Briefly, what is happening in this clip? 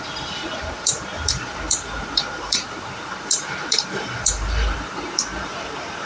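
Computer mouse clicking, about a dozen faint, irregularly spaced clicks over near-silent room tone.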